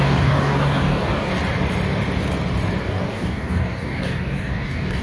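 Street traffic: a steady rush of passing motorcycles and cars, with a low engine hum that fades about half a second in and the overall noise slowly easing after it.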